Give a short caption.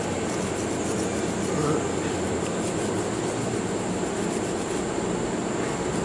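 Steady rushing background noise with faint scratching of a small nylon brush scrubbing the frame of a .22 revolver.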